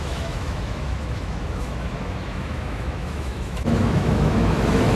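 Wind rumbling on the microphone over street traffic noise. About four seconds in it cuts to a louder stretch with a steady low hum.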